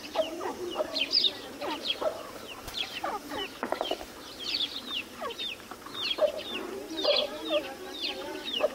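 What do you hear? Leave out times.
Black francolins (teetar) giving many faint, short chirping and clucking calls, scattered irregularly throughout.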